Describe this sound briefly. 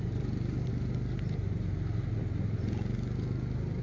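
The small gasoline engine of a Tomorrowland Speedway ride car runs steadily while it is being driven around the track.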